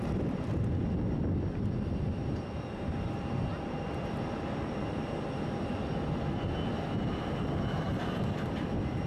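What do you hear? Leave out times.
Boeing 767-300ER's twin jet engines on final approach as the airliner descends to the runway.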